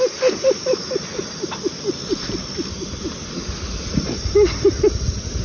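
A freshly landed catfish grunting on the bank: a quick series of short croaks, each falling in pitch, about five a second, then three louder ones near the end, over faint night insects.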